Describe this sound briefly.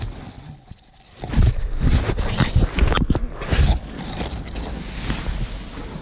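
Two-stroke enduro dirt bike engine revving hard, its pitch rising and falling with the throttle as it climbs a muddy trail.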